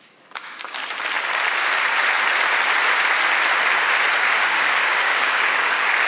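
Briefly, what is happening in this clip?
A large audience breaks into applause.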